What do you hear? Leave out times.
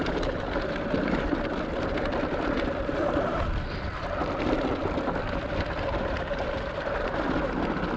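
Sur Ron X electric dirt bike ridden down a loose, rocky trail: a steady drivetrain whine over a continuous rush of tyre and wind noise.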